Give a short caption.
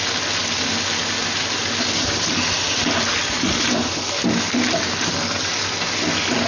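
Potatoes coated in spice and tomato paste sizzling in oil in a steel kadai while a wooden spatula stirs and scrapes them.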